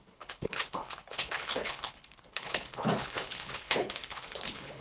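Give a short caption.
Cellophane and plastic packaging of craft supplies crinkling and crackling as it is handled, in dense irregular clicks.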